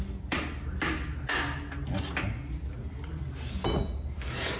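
Three sharp hammer blows about half a second apart on a seized 1969 Mopar 440 big-block engine block, struck to free stuck internals. Lighter metallic clicks follow, then a clink that rings briefly and a short clatter of metal parts.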